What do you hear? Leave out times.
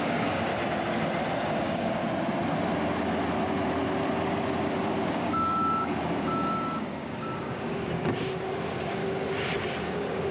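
Hyundai HT100V compact track loader's diesel engine running steadily under work, its backup alarm beeping in two stretches.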